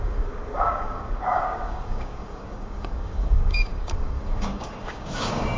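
Lift cabin running with a low steady rumble. A dog barks twice, about a half and one and a half seconds in. Near the end a steady high tone sounds as the lift reaches the ground floor.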